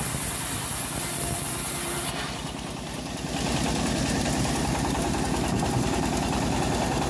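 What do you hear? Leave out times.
Homemade bandsaw mill ripping a slab of old teak lengthwise: a steady, loud sawing noise.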